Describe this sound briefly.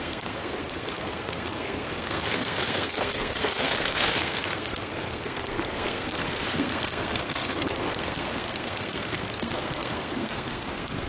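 A small campfire of birch bark and dry twigs catching.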